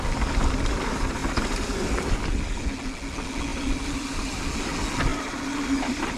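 Wind buffeting the camera microphone while a mountain bike descends a dirt trail at speed, knobby tyres rolling over packed dirt and loose stones, with a steady hum and a few short rattles from the bike.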